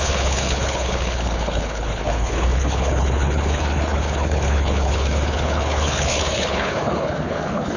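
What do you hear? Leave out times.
Caterpillar tracked hydraulic excavator's diesel engine running under load as it digs and swings its bucket, the engine note rising and falling with the work, with a few short louder rushes of noise.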